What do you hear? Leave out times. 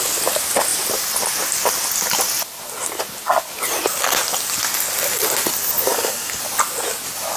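A person chewing and biting food, a run of short wet clicks and smacks.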